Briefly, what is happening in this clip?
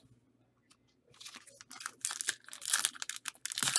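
Trading-card pack wrappers being torn open and crinkled. The tearing and rustling come in about five separate bursts with short pauses between.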